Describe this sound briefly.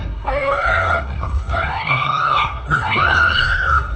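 Dog whining and whimpering: a string of short cries that rise and fall.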